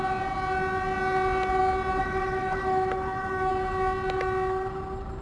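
Horn of a departing Philippine National Railways train held in one long steady blast, cutting off about five seconds in. A few sharp clicks sound under it.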